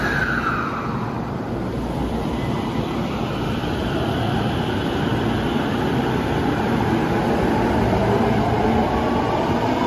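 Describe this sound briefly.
Tokyo Metro Tozai Line electric train pulling out of an underground station: its motors whine in several tones that rise in pitch as it picks up speed.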